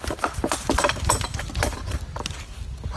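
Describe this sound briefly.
ESEE Junglas large-bladed knife chopping into a dead wooden branch while cutting a shelter support pole.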